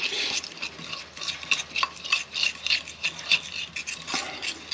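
A fork stirring a paste of fish seasoning, salt and oil in a dish, with quick, irregular scrapes and clinks against the dish, a few per second.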